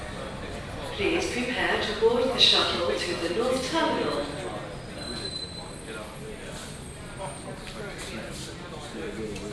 London Gatwick Airport (LGW), West Sussex, UK - shuttle ride to north terminal
London Gatewick airport, shuttle ride to the north terminal, elevator, airport ambience
(Sony PCM D50, OKM2 binaural)